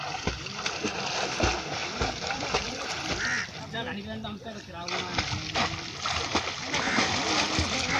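River water splashing and sloshing around swimmers, with voices calling over it.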